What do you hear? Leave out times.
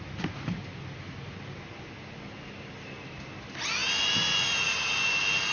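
Handheld electric polisher with a felt pad, spinning on glass to polish out stains and scratches: a steady high motor whine whose pitch sags slightly at times.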